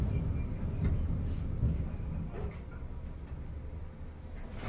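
Sapporo streetcar M100 heard from inside the car: low rumble of wheels on rail and running gear, getting quieter as the tram slows toward its stop, with a sharp clunk just before the end.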